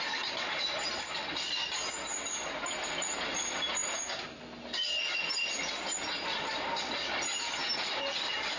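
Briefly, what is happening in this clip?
Sumitomo SH120 hydraulic excavator at work.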